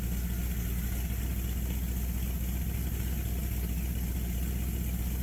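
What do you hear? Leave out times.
Small-block Chevrolet V8 with a four-barrel carburettor and open headers, idling steadily on an engine dyno.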